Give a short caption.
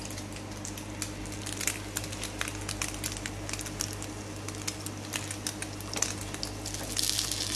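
Battered chicken breast shallow-frying in oil in a nonstick pan.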